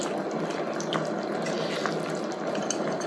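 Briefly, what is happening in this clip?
Red hotpot broth simmering steadily in an electric hot pot, with occasional light clicks of wooden chopsticks on the food and pan.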